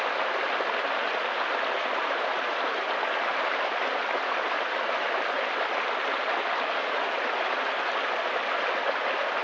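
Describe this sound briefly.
A small rocky brook running and splashing down a little cascade of stones: a steady, even rush of water.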